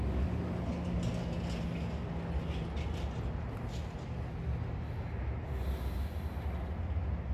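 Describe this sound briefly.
Aerosol tire sealant can discharging through its hose into a flat tire's valve stem, a faint hiss over a steady low outdoor rumble.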